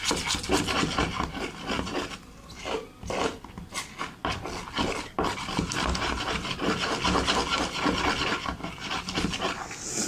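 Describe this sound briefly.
A utensil stirring and scraping slime mixture in a plastic tub.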